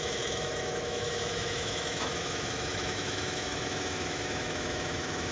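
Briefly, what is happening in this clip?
Foam paint roller machine running steadily.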